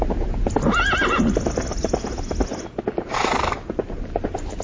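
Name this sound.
horse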